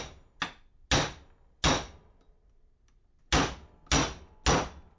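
Steel pipe pounded down onto the inner race of a tapered roller steering stem bearing, driving it onto the stem: about eight sharp metallic clangs, each ringing briefly, in two groups with a pause around the middle. The last hits sound solid as the bearing seats fully on the stem.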